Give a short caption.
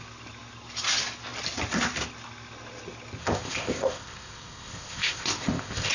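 Kittens scampering and wrestling on sheets of cardboard: irregular scratching, scrabbling and rustling of paws and claws on the cardboard, in clusters with short lulls between.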